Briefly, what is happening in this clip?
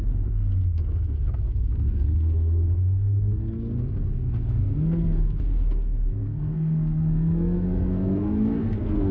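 Mazda MX-5's four-cylinder engine heard from inside the cabin, repeatedly revving up under acceleration and falling away as the car is driven hard between cones, with a steady low road and tyre rumble underneath.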